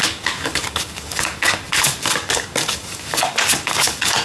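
A deck of tarot cards being shuffled by hand: quick, irregular card snaps and flicks, several a second.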